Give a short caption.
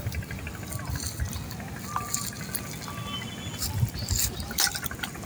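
Bamboo-pole line cast out.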